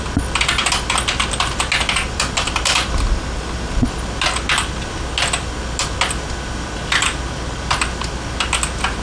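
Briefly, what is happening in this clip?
Computer keyboard being typed on: quick, irregular runs of light keystrokes broken by short pauses.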